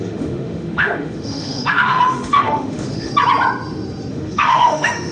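A dog barking several times in short bursts, over a steady low background hum.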